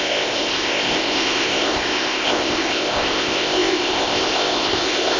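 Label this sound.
hand mixer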